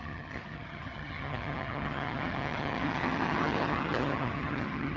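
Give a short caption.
A road vehicle passing by.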